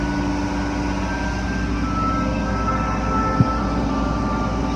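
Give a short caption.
Automatic car wash machinery running, heard from inside the car: a steady low rumble with water spray and brushes washing over the car, and a few brief hissing surges of spray.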